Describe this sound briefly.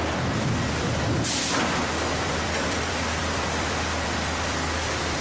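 Sawmill log infeed conveyor and step feeder running loudly and steadily, with a constant low hum and a faint high whine, as logs are carried through on chains and feed rolls.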